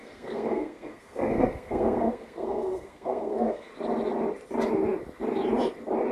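Maltese puppy growling in short repeated bursts, about one and a half a second, while tugging at a toy in play.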